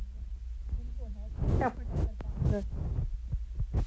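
Footsteps and the jostling of a handheld phone while walking, heard as dull thumps roughly every half second over a steady low rumble, with faint voices in the background.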